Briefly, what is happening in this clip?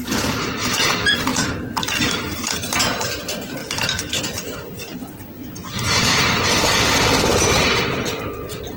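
Masked lovebirds bathing in a small water bowl: scattered light splashing and ticking clicks.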